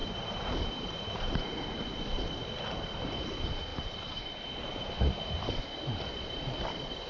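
Shallow rocky stream rushing over stones, under a steady high-pitched insect drone, with irregular thuds and crunches of footsteps on rocks and leaf litter.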